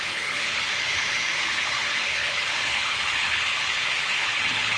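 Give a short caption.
Angle grinder with a cutting disc cutting into the steel at the wheel-bearing end of a Toyota Tamaraw FX axle shaft: a steady grinding hiss with the motor's faint whine beneath. The old bearing is being cut off with the disc instead of heated with a torch, so the axle steel does not soften.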